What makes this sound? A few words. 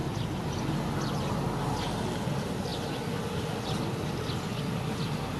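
monkey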